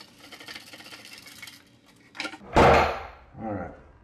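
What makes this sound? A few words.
screwdriver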